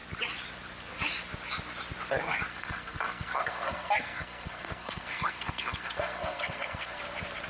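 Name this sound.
dog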